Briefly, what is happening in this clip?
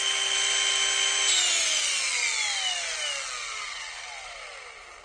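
Boda brushless twin-blade wall chaser running with no load.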